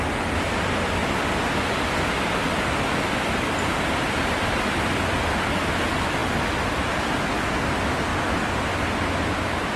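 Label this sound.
ocean waves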